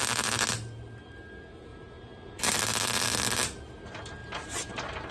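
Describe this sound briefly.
Wire-feed welder arcing in two crackling bursts.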